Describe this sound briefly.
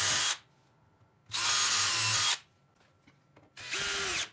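Power drill running in about eight short bursts, drilling into pine to fix an upright block to a wooden base, with small clicks of handling between the bursts.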